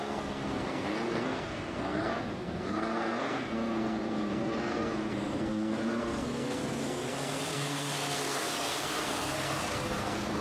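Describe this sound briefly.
Engines of several off-road racing buggies running hard round a dirt track. Their pitch climbs and drops again and again as they rev, overlapping as the cars come and go.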